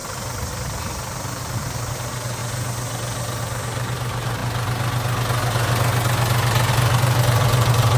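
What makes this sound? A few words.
diesel engine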